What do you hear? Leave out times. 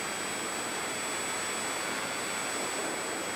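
Electric motor and propeller of a Volantex Phoenix 1600 motor-glider running under power, heard from a camera on the fuselage: a loud, steady whirr of airflow and propeller with a thin high whine.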